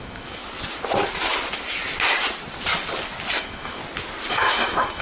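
A hardcover picture book being handled and its stiff pages turned: a string of short rustles and knocks, the loudest a sharp knock about halfway through.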